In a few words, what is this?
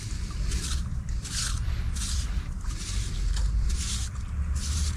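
scraping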